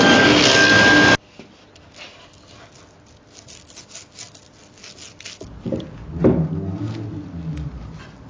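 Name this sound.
table saw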